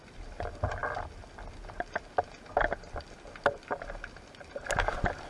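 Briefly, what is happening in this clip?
Underwater recording through a speargun-mounted camera's housing: a faint steady hiss broken by sharp single clicks and knocks from the gun and diving gear being handled.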